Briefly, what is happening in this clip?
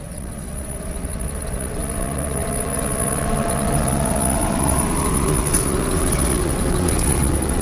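Engines of WW2-era military vehicles running in a moving convoy: a deep, steady rumble.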